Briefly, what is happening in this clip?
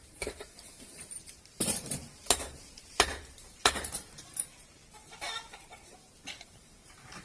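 Chickens clucking among irregular sharp knocks and clatter.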